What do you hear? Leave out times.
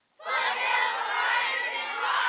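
A group of children shouting and cheering together, many high voices at once.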